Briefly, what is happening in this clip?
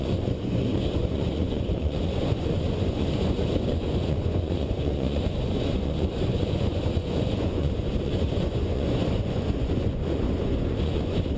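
A car driving at a steady speed: a constant low rumble of engine and road noise, with some wind noise on the microphone.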